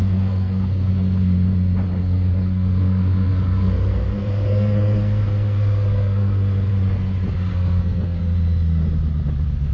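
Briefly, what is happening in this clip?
Motorcycle engine running under way on a steep climb.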